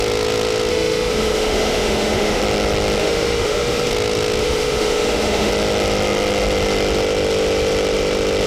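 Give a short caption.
Motorcycle engine running loud and steady at cruising speed over a steady hiss.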